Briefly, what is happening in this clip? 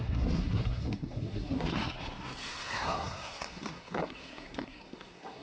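Mountain bike riding fast down a dirt forest trail: wind rushing over the microphone and tyres rolling over dirt.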